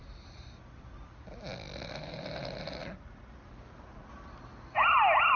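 A pug's noisy, wheezy breath for about a second and a half. Then, loudest, a siren-like warbling tone for about a second and a half, sweeping rapidly up and down about four times a second.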